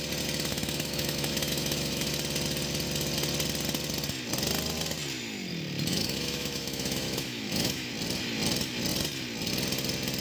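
52cc two-stroke petrol brush cutter engine running, steady for about four seconds, then revved in quick repeated blips, the pitch dropping back after each.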